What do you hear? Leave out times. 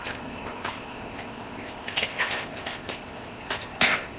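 Kitchen utensils and dishes being handled: scattered clicks and clinks.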